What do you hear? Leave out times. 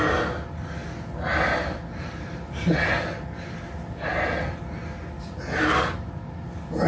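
A man breathing hard from exertion during fast dumbbell rows.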